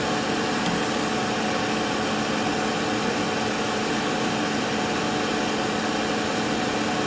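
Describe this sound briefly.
A steady mechanical hum with a few constant tones, like a small fan or motor running.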